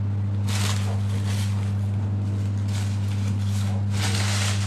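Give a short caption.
A steady low hum.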